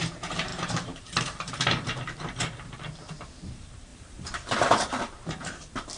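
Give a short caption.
Plastic action figures being handled and moved about: irregular clicks, clacks and rustling.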